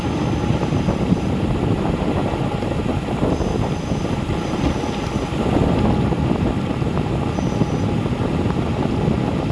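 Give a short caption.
Steady rush of wind over an action camera's microphone on a road bike coasting downhill at close to 40 mph.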